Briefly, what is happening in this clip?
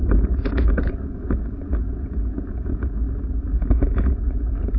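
Wind buffeting the microphone of a moving body-worn camera: a steady low rumble, with scattered knocks and scuffs from the jolting camera.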